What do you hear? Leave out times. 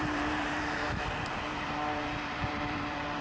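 Propeller aircraft engine droning steadily overhead, its pitch held level.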